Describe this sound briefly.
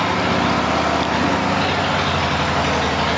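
Harley-Davidson Fat Boy Lo V-twin with Vance & Hines exhaust pipes starting.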